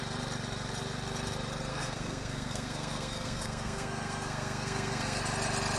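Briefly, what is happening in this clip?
A walk-behind power tiller's small engine running steadily.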